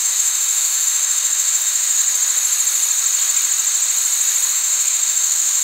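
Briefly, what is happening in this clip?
Continuous high-pitched insect chorus, steady and unbroken, with two pitches sounding together.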